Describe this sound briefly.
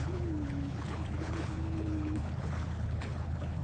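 Steady low hum of a running motor.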